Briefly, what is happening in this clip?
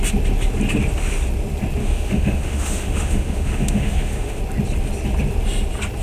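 Steady low rumble inside a standing train carriage, with faint, indistinct voices and occasional small knocks.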